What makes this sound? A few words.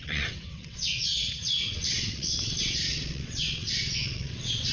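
bird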